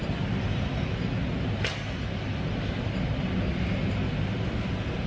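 Steady loud rumbling noise, with a single sharp click about one and a half seconds in.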